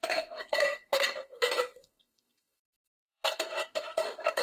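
Metal food can of chili with beans knocked against the rim of a stainless steel skillet to shake the contents out: four clinking knocks about half a second apart, a short pause, then a quicker run of knocks.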